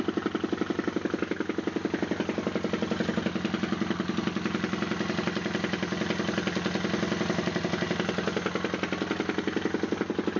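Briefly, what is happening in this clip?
Stomp 120 pit bike's single-cylinder four-stroke engine idling steadily, with an even, rapid exhaust pulse.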